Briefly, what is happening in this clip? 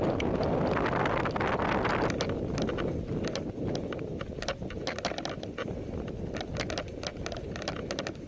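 A mountain bike ridden fast on a dirt road, heard from a bike-mounted camera.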